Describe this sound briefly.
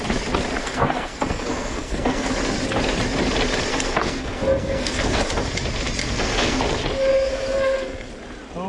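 Mountain bike riding down a rough dirt trail.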